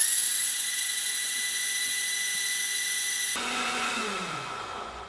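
Sage 3X Bluicer Pro blender motor running its automatic Green Smoothie program. It speeds up, holds a steady high-pitched whine for about three seconds, then slows with a falling pitch near the end. The changing speed is the program raising the power in cycles so the ingredients drop back down onto the blades.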